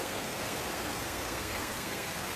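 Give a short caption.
A waterfall spilling down a rock face, making a steady, even splashing hiss.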